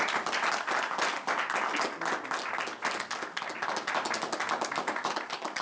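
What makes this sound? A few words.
applause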